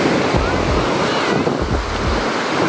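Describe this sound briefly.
Ocean surf breaking and washing up on a sandy beach, with wind buffeting the microphone in uneven low gusts.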